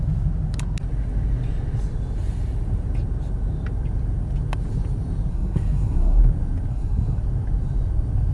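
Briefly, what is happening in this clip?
Steady low rumble of car engine and road noise heard from inside a car creeping through traffic, with a few light clicks scattered through it.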